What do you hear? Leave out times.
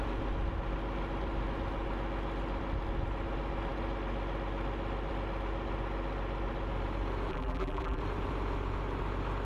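Large farm tractor's diesel engine running steadily, its note shifting a few times.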